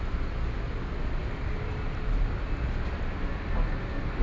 Tianxiang Rd., Zhongshan Dist. - walking on the Road
Walking in the road, Through different Various shops, Binaural recordings, Zoom H4n+ Soundman OKM II